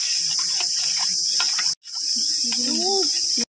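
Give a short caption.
Steady high-pitched insect chorus, cricket-like, that cuts out for a moment several times.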